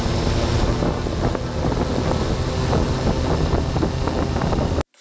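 Wind buffeting the microphone of a drone's camera lying on the ground, a loud, rough rumble that cuts off suddenly near the end.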